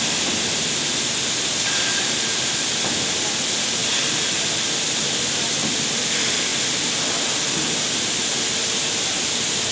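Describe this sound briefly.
Heavy-component cleaning machine running: a steady rushing hiss of its washing spray and pump, with a faint hum underneath and no change throughout.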